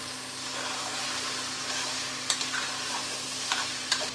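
Raw chicken pieces sizzling in hot oil in an aluminium pressure cooker while a steel spoon stirs them. In the second half there are three sharp knocks of the spoon against the pot.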